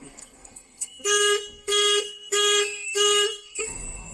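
Don Roque 150 combine harvester's warning beeper sounding four loud beeps at a steady pitch, about one and a half a second. Near the end the combine's engine starts up with a low rumble.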